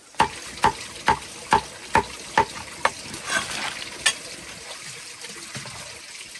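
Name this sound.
knife chopping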